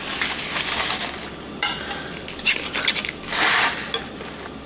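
Kitchen utensils being handled at a glass baking dish: one sharp tap a little under two seconds in and a brief scrape about three and a half seconds in, with a few small clicks between.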